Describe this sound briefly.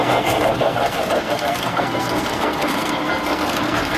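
Tinplate model trains running on three-rail track.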